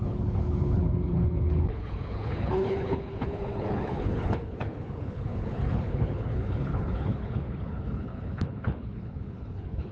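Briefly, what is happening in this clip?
A Tokyu Setagaya Line tram running on its rails.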